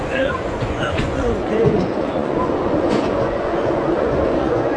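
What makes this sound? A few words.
alpine coaster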